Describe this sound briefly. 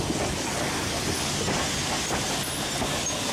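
Passenger coaches rolling past close by, their wheels clicking and knocking rhythmically over the rail joints. In the later part an even hiss of steam from a saddle tank steam locomotive takes over.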